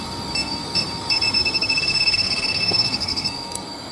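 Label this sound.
leak detector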